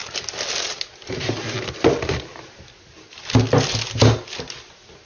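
Clear plastic bag crinkling and rustling around a boxed PC power supply as it is lifted out of its cardboard packaging. A few short handling knocks come around the middle.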